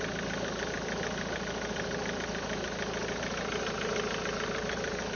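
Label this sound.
diesel engine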